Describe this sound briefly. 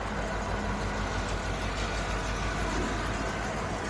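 Soo Line diesel locomotive running light through a rail yard, its engine droning steadily.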